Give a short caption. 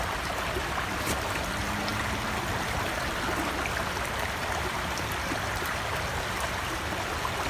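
Small shallow creek running over rocks: a steady, continuous babble of rippling water.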